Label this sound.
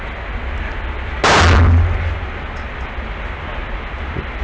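gunshot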